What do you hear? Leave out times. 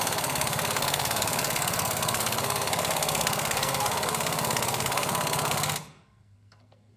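Pneumatic impact wrench hammering as it drives lug nuts tight on a backhoe's rear wheel studs.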